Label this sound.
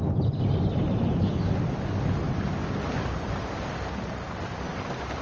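rain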